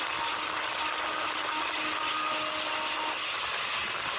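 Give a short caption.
Express passenger train running at speed, heard from the side of a coach: a steady rush of wheels on rail and passing air.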